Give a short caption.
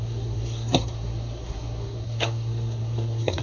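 Steady low electrical hum with a few light clicks and taps as test leads and small tools are handled on a workbench.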